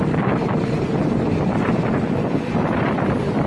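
Wind rushing steadily over the microphone on the open top deck of a moving double-decker bus, mixed with the bus's travel noise.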